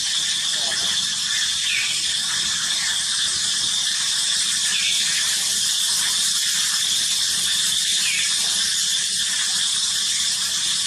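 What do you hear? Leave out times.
Steady high-pitched insect buzzing, with a few brief chirps scattered through it.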